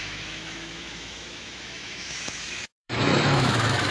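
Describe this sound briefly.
Road traffic on a wet road.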